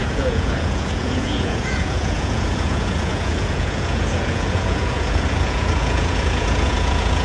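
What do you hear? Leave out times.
Steady outdoor street background noise: a low rumble with hiss and a faint steady hum.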